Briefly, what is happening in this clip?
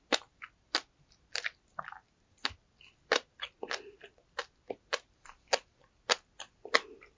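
Close-miked chewing of sea grapes and flying fish roe (tobiko).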